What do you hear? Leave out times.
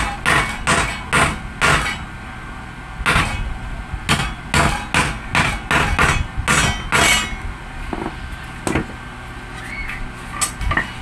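Hammer driving nails into wooden slats to join the corners of a nail-studded doormat-weaving frame: a few single blows early.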